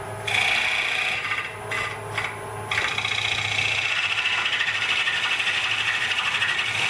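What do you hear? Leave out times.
A turning tool cutting the outside of a spinning ash bowl blank on a wood lathe: a steady, loud shearing noise of wood being cut away, broken by a few brief lifts of the tool, over the lathe's steady low hum. It is the roughing stage that shapes the bowl's outside and foot.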